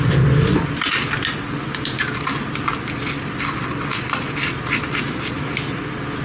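Small clicks, taps and clacks of things being handled by hand on a hobby workbench: a short low murmur at the start, two sharper clacks about half a second in, then a scatter of light ticks that stops about five and a half seconds in.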